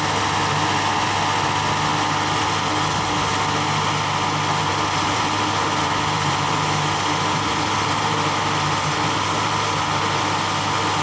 stable, air condition
stafsäter recordings.
recorded july, 2008.